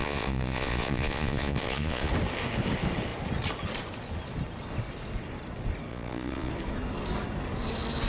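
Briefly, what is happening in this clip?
Wind buffeting the microphone of a moving e-bike, an uneven low rumble that swells and drops, with road traffic noise.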